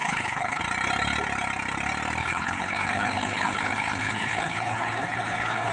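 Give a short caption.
Eicher tractor's diesel engine working hard under load while bogged in deep mud with a loaded trolley, its speed rising and falling.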